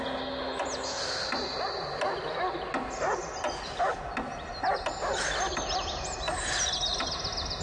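A steady series of sharp ticks, about three every two seconds, with high, quick chirping running over them from about half a second in.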